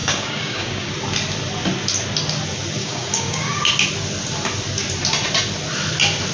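Chicken shami kababs frying in shallow oil in a steel pan: a faint steady sizzle with scattered sharp clicks as metal tongs lift the kababs out, the loudest clicks about three and a half seconds in and near the end.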